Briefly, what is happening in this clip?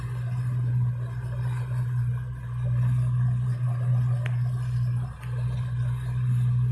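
Yamaha 115 outboard motor running steadily at high speed while towing a tube, with a constant low hum under the rush of water and wind.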